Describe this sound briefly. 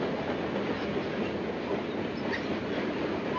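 Freight cars (boxcars, covered hoppers and tank cars) rolling steadily past close by: a continuous rolling noise of steel wheels on the rails, with scattered short clicks and squeaks from the wheels and trucks.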